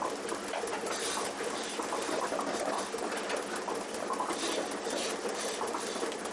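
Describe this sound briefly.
Milking parlour equipment at work: a steady machine hum under a constant, irregular patter of clicks, knocks and metal clatter.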